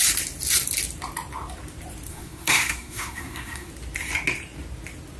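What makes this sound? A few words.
rustling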